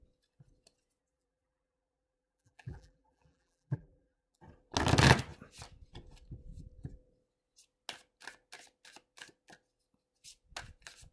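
Thoth tarot deck being shuffled by hand: a few soft rustles, one loud riffle just past the middle, then a run of short crisp card clicks about twice a second near the end.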